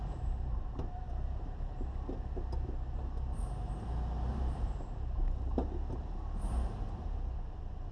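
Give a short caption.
Car engine idling, heard from inside the cabin as a steady low rumble.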